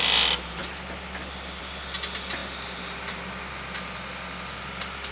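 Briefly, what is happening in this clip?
Wheeled excavator's diesel engine running steadily, with three short knocks over it.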